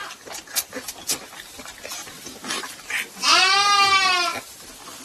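Zwartbles lambs bleating: a short bleat right at the start and a longer, louder bleat about three and a half seconds in, with light clicks in between.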